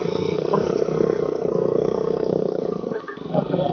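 Motorcycle engine running steadily under way, a continuous drone from the bike being ridden, easing off slightly after about three seconds.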